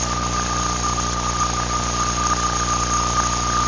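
Steady hiss and electrical hum with a constant high-pitched whine, the noise of an old camcorder videotape soundtrack, cutting off suddenly at the very end.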